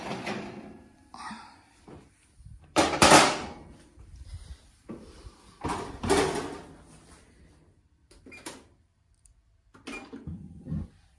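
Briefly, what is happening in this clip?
A run of metal clunks, scrapes and clatters as a metal muffin tin is pulled from a gas range's oven and set down on the stovetop's iron grates, with the oven rack and door being handled.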